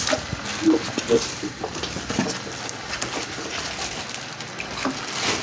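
Styrofoam packing insert on a new tubular battery squeaking and rubbing as it is handled, with short squeaks and light knocks, most of them about half a second in.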